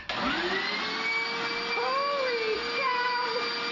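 Vacuum cleaner switched on about a quarter second in, its motor spinning up with a rising whine over about a second, then running steadily.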